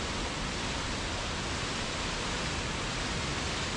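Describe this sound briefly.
Fast mountain river rushing over rocks in white-water rapids: a steady, unbroken rush of water.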